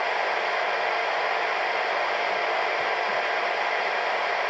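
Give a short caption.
Steady loud static hiss from a television playing a blank stretch of VHS tape, with faint steady tones running through it.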